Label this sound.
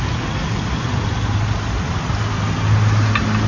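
traffic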